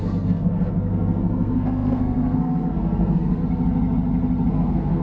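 A 2008 GMC Yukon Denali's 6.2-litre V8 idling, a steady low hum that stays even throughout.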